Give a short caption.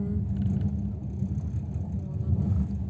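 Steady low rumble of a passenger train running, heard from inside the carriage.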